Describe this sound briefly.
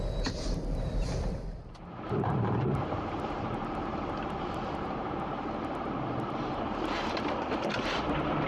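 Dashcam audio of driving: a heavy, low rumble of a truck on the highway heard from inside the cab.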